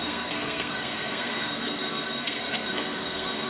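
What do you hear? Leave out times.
A few light metallic clicks of a wrench on the bolts of a focused ion beam microscope's ion source flange, over a steady hum of lab equipment.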